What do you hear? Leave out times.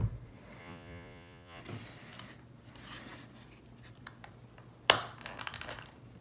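Plastic housing of a Valentine One radar detector being handled and pried off its metal chassis.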